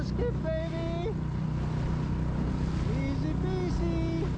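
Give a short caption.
Small outboard motor driving a solo skiff across open sea, running steadily, with wind and water noise. Over it a man's voice, without clear words, rises and falls in four drawn-out phrases.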